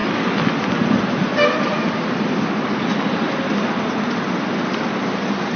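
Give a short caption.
Steady outdoor background noise.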